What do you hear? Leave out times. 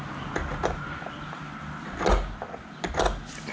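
A few sharp metallic clinks and knocks of small hand tools, a steel rule and a scriber, being handled and set down on a workbench, some with a brief ring.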